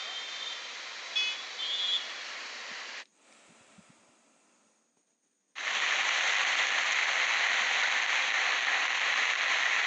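Floodwater rushing past a broken boundary wall, a loud steady rush. Before it, after a quieter stretch of steady rushing with a few faint high chirps, the sound drops to near silence for about two seconds.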